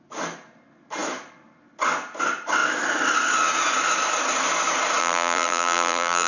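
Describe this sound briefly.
Reciprocating saw cutting through a steel square-tube plow frame: a few short bursts.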